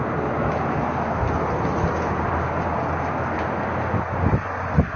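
Steady outdoor background noise, with a few footsteps thudding on concrete stairs about four to four and a half seconds in.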